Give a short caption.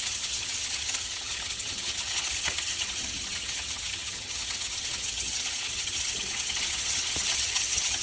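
Vegetables sizzling in a hot frying pan: a steady, even hiss.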